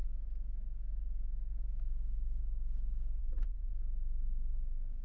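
Steady low rumble of a car idling, heard from inside the cabin, with a faint click about three seconds in.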